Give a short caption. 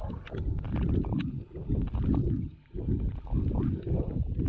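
Water moving against a GoPro Hero 7 held under the surface while snorkelling: a muffled low rushing and sloshing that comes in uneven pulses, with scattered small clicks.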